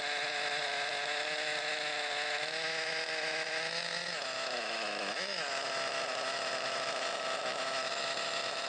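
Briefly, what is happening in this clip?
Redcat Earthquake 3.5's .21 nitro engine idling with a steady, high-pitched buzz.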